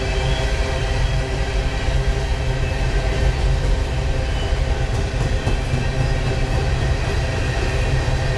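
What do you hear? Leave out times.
Freight train of covered hopper cars rolling past, a steady loud rumble of wheels on rail with a constant hum of steady tones over it.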